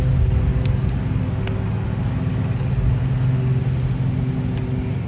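A steady low mechanical drone with a few steady pitched lines in it, and a couple of faint clicks from a claw hammer working under an asphalt shingle, near the start and a little under two seconds in.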